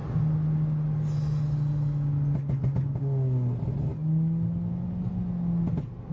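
Turbocharged car engine pulling hard under acceleration, heard from inside the cabin. Its drone jumps to a new pitch about half a second in and again near the middle, with a few short rattles.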